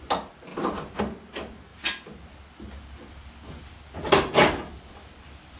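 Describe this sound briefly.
Kubota BX23S compact tractor's three-cylinder diesel engine starts and runs at a steady idle.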